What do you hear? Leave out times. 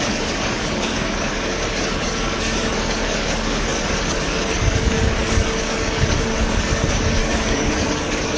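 Conveyor-fed horizontal hydraulic cardboard baler running, a steady mechanical hum of its pump motor and feed conveyor.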